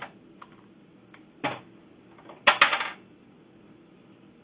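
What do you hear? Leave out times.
Light clicks and taps of plastic bottles and a plastic tub being handled.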